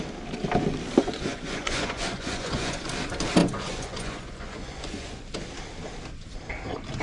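A wheelbarrow being tipped to dump a load of dirt: rubbing and scraping as the soil slides out, with scattered knocks, one clearer knock about halfway through.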